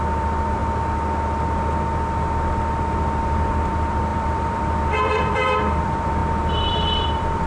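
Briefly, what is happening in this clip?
A steady low hum with a thin, steady whine, as of recording noise.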